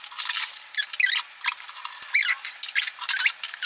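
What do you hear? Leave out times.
Plastic toy track pieces being handled and snapped together: many quick clicks and rattles.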